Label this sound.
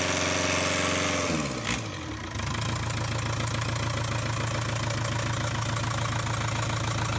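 diesel engine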